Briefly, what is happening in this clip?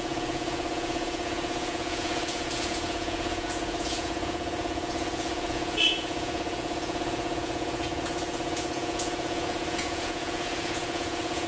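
A steady mechanical hum of unchanging pitch runs throughout.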